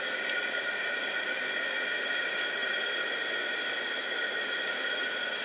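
Propane turkey-fryer burner firing steadily into a firebrick kiln: a constant hiss with several steady high whistle-like tones over it.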